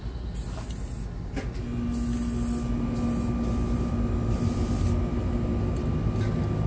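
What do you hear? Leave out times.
Two aerosol spray-paint cans hissing as they spray paint onto a tub of water for hydro-dipping.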